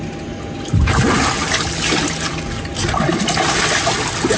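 Water splashing and trickling, starting suddenly about a second in with a heavy splash, then going on in uneven bursts until near the end.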